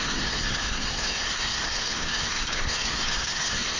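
Power drill with a 5/16-inch bit boring out the holes in a galvanized steel mounting bracket: a steady, loud, high-pitched grinding of bit on metal over the drill motor's whine.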